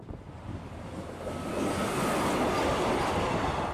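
A Siemens Desiro diesel multiple unit passing at speed: the rush of its wheels on the rails grows louder as it approaches and is loudest in the second half as it goes by, with a faint whine that drops in pitch as it passes.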